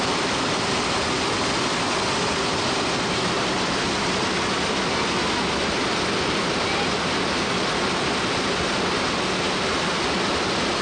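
Steady rush of whitewater from a river waterfall and its rapids, an unbroken hiss of falling and churning water.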